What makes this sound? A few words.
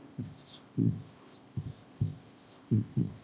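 pen writing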